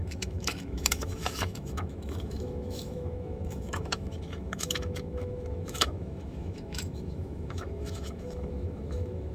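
Fingers handling a small wrapper: irregular light clicks and crinkles over a steady low hum.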